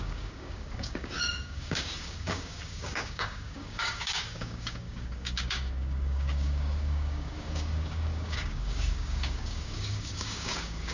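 Scattered knocks and clicks of someone walking about, and a brief squeak about a second in, over a steady low rumble on the microphone.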